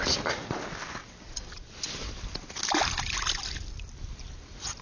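Shallow lake water splashing and sloshing as a mesh keepnet is handled in it to put a freshly caught crucian carp inside; a louder splash comes about three seconds in.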